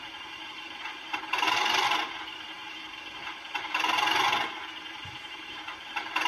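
Bachmann OO-gauge Class 37 model locomotive's factory-fitted DCC sound decoder playing its diesel engine sound through the small onboard speaker. The sound is fairly quiet and swells in a pulse about every two seconds.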